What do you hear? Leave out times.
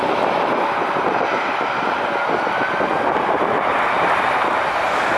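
Boeing 767-300ER airliner's twin turbofan jet engines at takeoff power during its takeoff roll: a loud, steady jet rush.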